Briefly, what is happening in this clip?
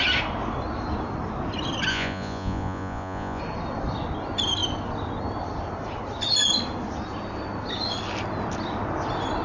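Young gulls calling.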